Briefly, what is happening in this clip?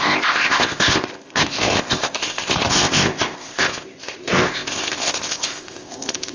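Cellophane card-pack wrappers and a clear plastic bag crinkling and rustling in hands, in irregular bursts.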